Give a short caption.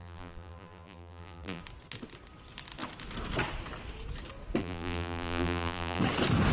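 A felled tree going over: a series of sharp cracks as the hinge wood tears.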